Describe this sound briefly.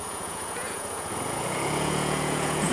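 Honda Dio scooter engine idling quietly.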